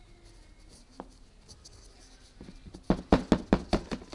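Homemade slime being mixed and squished by hand, giving a run of sharp clicks and pops at about five a second from about three seconds in, after a quiet stretch with a single click.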